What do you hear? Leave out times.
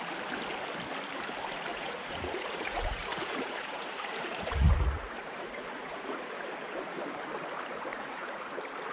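Steady rush of flowing river water, with a few dull low thumps.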